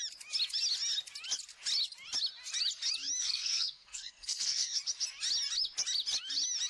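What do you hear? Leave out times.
Sunbird calls played as a bird-lure recording.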